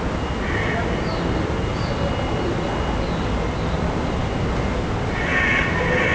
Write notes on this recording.
"Sunny Sunday without students and swallows voices in the time of COVID19" Soundscape, Chapter CXVII of Ascolto il tuo cuore, città, I listen to your heart, city. Sunday, July 12th 2020. Fixed position on an internal terrace at San Salvario district Turin, one hundred-three days after (but day forty-nine of Phase II and day thirty-six of Phase IIB and day thirty of Phase IIC and day 7th of Phase III) of emergency disposition due to the epidemic of COVID19. Start at 6:51 p.m. end at 7:51 p.m. duration of recording 01:00:00. Compare: same position, same kind of recording and similar “sunset time”: n. 50, Sunday April 19th: recording at 5:15 p.m and sunset at 8:18 p.m. n. 100, Sunday June 7th: recording at 6:34 p.m and sunset at 9:12 p.m. n. 110, Sunday June 21st: recording at 6:42 p.m and sunset at 9:20 p.m. n. 117, Sunday July 12th: recording at 6:50 p.m and sunset at 9:18 p.m.